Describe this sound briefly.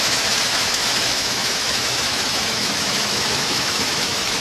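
O scale toy trains running on three-rail track.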